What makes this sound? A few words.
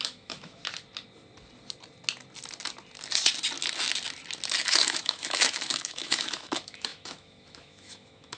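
foil wrapper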